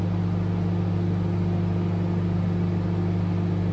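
LG convection microwave oven running, a steady low hum, while it heats chocolate compound to melt it.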